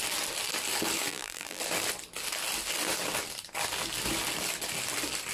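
Clear plastic packaging crinkling and rustling as hands unwrap and handle a bundle of small bags of diamond painting drills, an irregular crackle that is loudest about one and a half seconds in.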